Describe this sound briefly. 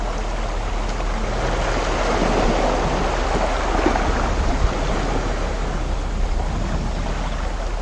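Small sea waves washing onto the shore, the sound swelling and easing several times.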